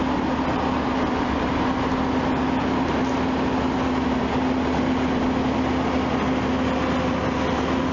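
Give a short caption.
Cummins ISM diesel engine of an Autocar Xpeditor grapple truck running steadily with a constant hum, driving the hydraulics of the Prentice 2124 grapple loader as its boom is worked.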